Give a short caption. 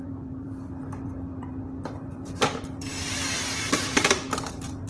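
Cordless electric screwdriver driving screws into an LED street-light housing.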